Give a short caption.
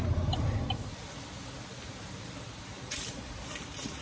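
Low rumble of a pickup truck heard from inside the cab.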